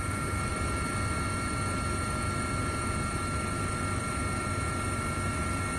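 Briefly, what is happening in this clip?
Helicopter in flight, heard from inside the cabin: a steady, loud rumble from the rotor and engine, with several constant high-pitched whines above it.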